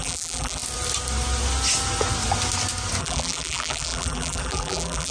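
Fish paste being shaped into balls with a spoon and dropped into a pot of soup: scattered clicks and knocks of the spoon against the pot, over a steady low rumble.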